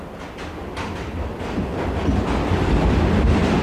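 A low, noisy rumble that builds steadily louder.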